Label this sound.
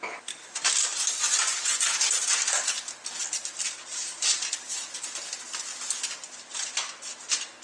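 aluminium foil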